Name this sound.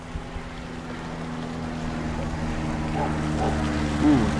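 engine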